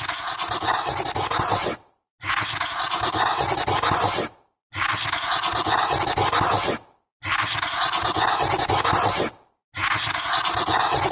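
Magic marker pen writing on paper: a hissy rubbing in strokes of about two seconds each with short pauses between, five strokes in all.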